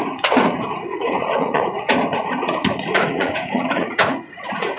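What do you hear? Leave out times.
Hail and heavy rain pelting down on a road: a steady hiss of rain with frequent, irregular sharp cracks of hailstones striking hard surfaces.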